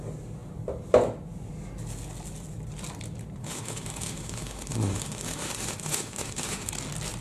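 Thin clear plastic bag crinkling as a cable is worked out of its wrapper, most busily in the second half. There is one short, louder sound about a second in.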